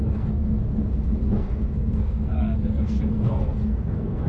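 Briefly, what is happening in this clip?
Cabin noise of a Malaxa diesel railcar running at speed: a loud, steady rumble of engine and wheels with clicks from the rail joints and a steady engine drone beneath.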